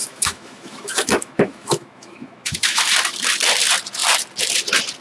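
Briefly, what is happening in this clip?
A homemade bamboo-toothpick baren rubbed over print paper on an inked lino block, making short scratchy strokes as it burnishes the ink onto the paper.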